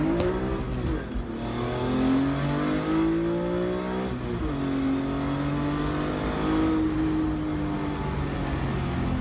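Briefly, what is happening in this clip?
BMW E46 M3's straight-six running through a Supersprint full header-to-muffler exhaust with a CSL airbox.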